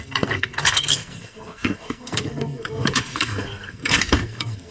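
Ceramic plates clinking against one another as a stack is handled and shifted in a cardboard box, with other odds and ends rattling. The loudest clatter comes about four seconds in, over a background of voices.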